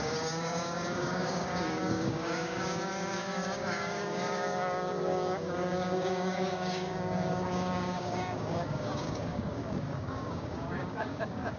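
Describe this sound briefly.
Several dirt bike engines revving hard as the bikes race past on sand, their pitches rising and falling over one another.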